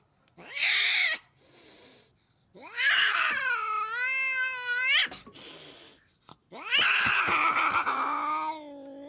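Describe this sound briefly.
Grey-and-white cat yowling and growling at a hand reaching towards it: long, wavering, drawn-out calls, over and over, with harsh hisses in between.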